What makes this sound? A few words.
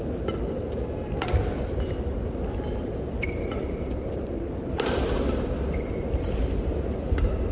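badminton racket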